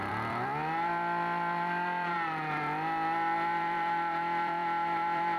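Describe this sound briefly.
Mitsubishi TL23 brush cutter's small two-stroke engine, just started, being throttled up.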